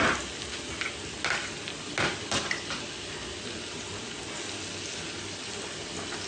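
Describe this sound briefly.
Batter-coated Oreos frying in a small pot of oil heated to 350 °F: a faint, steady bubbling. It is broken by a few short, sharp clicks and taps of kitchen utensils.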